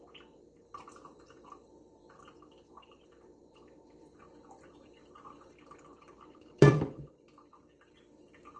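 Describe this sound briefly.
Soft goat-milk curds and whey sliding from a pot into a cheesecloth-lined colander in a stainless steel sink, with whey dripping and small wet splats throughout.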